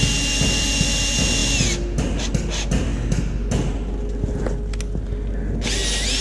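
Handheld power drill/driver spinning up to a steady high whine, stopping after about two seconds and then starting up again about six seconds in, with clicks and knocks of metal tools in between. It is being used on a bolt thread that keeps refusing to go in.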